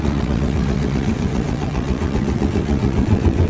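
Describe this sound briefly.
Top-loading washing machine making a loud, steady ruckus, a low rumble with rapid knocking, while running a very small load of one pair of sweats, a vest and a few small items.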